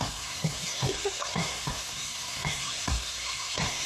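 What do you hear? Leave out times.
Beef and vegetables sizzling in a wok as they are stir-fried, with irregular knocks and scrapes of a wooden spatula against the pan.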